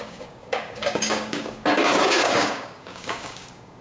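Bella air fryer's plastic basket drawer being pulled out. There are a few clicks and knocks, then a loud scraping slide lasting about a second, and one more click.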